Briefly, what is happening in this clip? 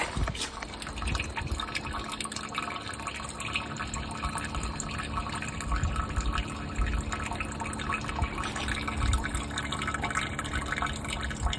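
Rainwater dripping and trickling after a light shower, with a faint steady hum underneath.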